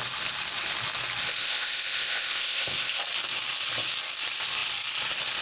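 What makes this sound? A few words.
frying vegetables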